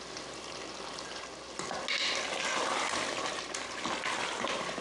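Chicken masala sizzling in a pressure cooker. About two seconds in, a spatula starts stirring it, scraping and clicking against the pot.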